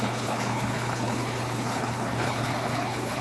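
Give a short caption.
Steady low machine hum under a constant airy hiss from spray-painting equipment in a paint booth, running without a break while a gravity-feed spray gun lays on a coat of paint.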